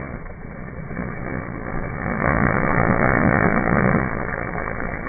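A heap of dark rock fragments crackling as it breaks apart, with many small ticks and clicks as pieces split and shift. The crackling grows busier and louder about two seconds in.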